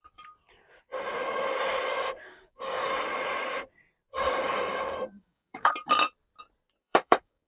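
Three long blows through a blowpipe into a wood fire in a floor stove, fanning the flames, each lasting about a second. A few short sharp clicks follow near the end.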